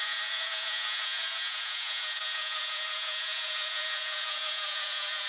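Lefree 8-in-1 electric spin scrubber running on its high speed setting, its rotating pad scrubbing a soapy glass shower door: a steady, even motor whine.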